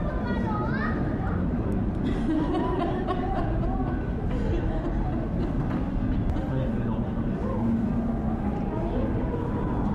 Gare Saint Sauveur
between the visual and the visceral